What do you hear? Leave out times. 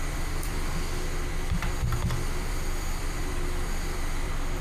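A few faint computer keyboard keystrokes.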